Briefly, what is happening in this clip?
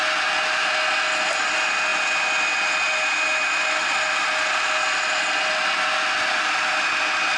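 CNC router spindle (0.75 kW) with a 2 mm end mill cutting aluminium angle: a steady whine over continuous cutting noise.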